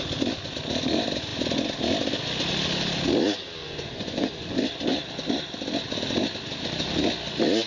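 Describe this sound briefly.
Off-road vehicle engine revving hard up and down over and over, loud and close, its pitch rising and falling with each throttle blip.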